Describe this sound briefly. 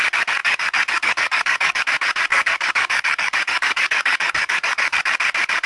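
Ghost box (spirit box) sweeping through radio stations.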